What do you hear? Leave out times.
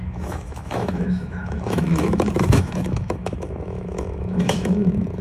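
Cat rustling newspaper flyers and scraping cardboard as it moves about inside a cardboard box: irregular rustles and clicks.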